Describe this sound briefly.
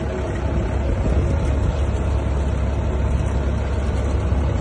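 Kubota DC93 combine harvester's diesel engine idling, a steady low drone that holds unchanged throughout.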